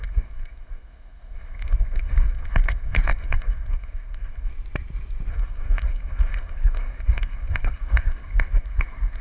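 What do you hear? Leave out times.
Rhythmic thumps and knocks from a Labrador retriever's galloping strides, picked up through its body-mounted GoPro as it runs, with the mount jostling at each stride.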